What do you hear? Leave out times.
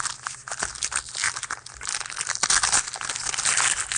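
Trading-card pack wrapper being torn open and crinkled.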